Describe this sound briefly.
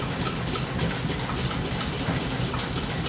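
Overhead line shaft and flat leather belts of a steam-powered machine shop running steadily: a continuous dense mechanical clatter over a low hum.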